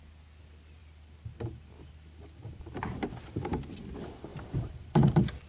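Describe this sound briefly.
Knocks and clatter from handling gear aboard a small fishing boat.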